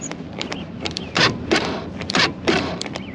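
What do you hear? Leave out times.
Small single-cylinder four-stroke engine being started.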